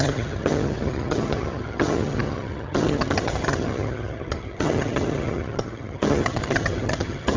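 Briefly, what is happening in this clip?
Fireworks display.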